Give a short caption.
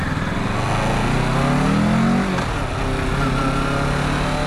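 Kawasaki Ninja 650's parallel-twin engine running as the motorcycle is ridden, its pitch climbing as it accelerates and dropping back several times as it shifts and slows.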